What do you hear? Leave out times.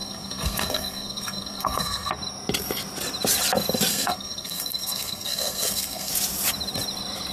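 Wooden boards and small objects being handled and set down on a wooden table: scattered light knocks and clicks.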